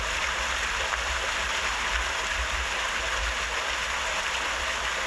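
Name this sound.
running water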